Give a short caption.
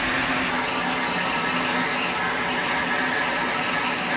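Steady hiss of steam from a class 15F steam locomotive, heard on its footplate, with a faint low hum under it.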